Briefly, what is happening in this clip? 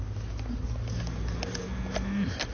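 A few sharp plastic clicks and knocks as a Caleffi DirtMag Mini magnetic filter's mesh cartridge and body are fitted back together.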